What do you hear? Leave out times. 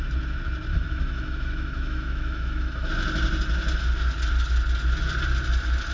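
Valtra A95 tractor's diesel engine running under load with the PTO-driven Woods BB84X rotary cutter spinning, a steady whine over a low rumble.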